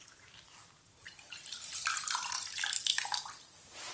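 Wet cosmetic sponges being squeezed out, with water dripping and crackling in a dense cluster of small splashes for about two seconds in the middle.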